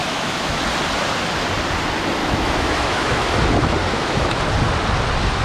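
Steady rushing of a mountain stream cascading over rock, with gusts of wind buffeting the microphone, stronger from about three seconds in.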